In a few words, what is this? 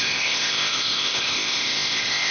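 hiss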